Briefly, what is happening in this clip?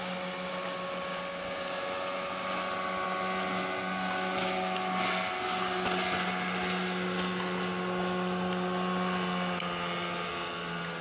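A 2001 Johnson 9.9 hp tiller outboard motor running at a steady high speed with the boat on the plane.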